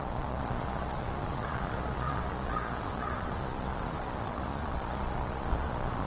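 Steady background hiss of outdoor forest ambience, with three faint short bird calls about one and a half to three seconds in.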